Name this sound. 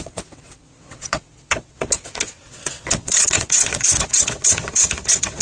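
ratcheting screwdriver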